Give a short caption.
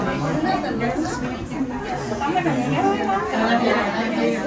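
Several people talking at once: continuous overlapping chatter.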